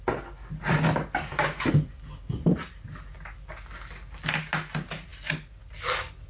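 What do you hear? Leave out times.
Cardboard comic-book mailer being opened by hand: stiff cardboard flaps unfolded, scraping and rubbing in irregular bursts, with occasional short knocks.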